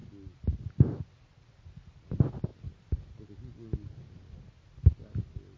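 Irregular dull thumps and knocks from a phone being handled and tapped close to its microphone, with two brief rustling scuffs; the loudest knock comes near the end.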